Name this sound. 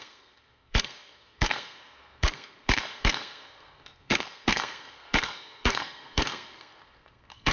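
carbine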